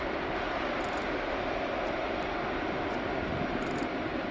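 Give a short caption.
Boeing 777-300ER's twin GE90 turbofans running steadily as the airliner taxis onto the runway for takeoff, a steady jet noise with a high whine that rises slightly early on.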